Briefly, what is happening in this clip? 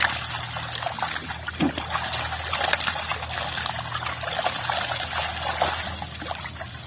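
Pond water splashing and trickling as a wet nylon fishing net is lifted and gathered by hand, with many small irregular splashes and drips.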